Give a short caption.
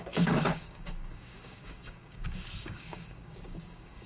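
Hard black Flawless Football card briefcase being handled and opened.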